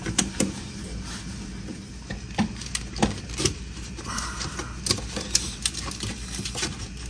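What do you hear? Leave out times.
Screwdriver work on a contactor's terminal screws and wires being pulled free of the lugs: scattered small metallic clicks, taps and scrapes.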